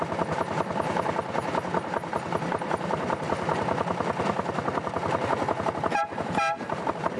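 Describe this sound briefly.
Railway section car (speeder) running along the track: a small engine's fast, pulsing beat with steel wheels on rail.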